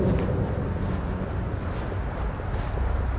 Maribor, Mestni park - evening walk in park
walk through dark Mestni park, from this spot to the backyard of Mladinska 2.
(PCM D-50, DPA4060)